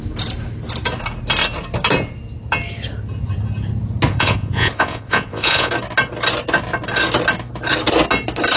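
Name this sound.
ratchet wrench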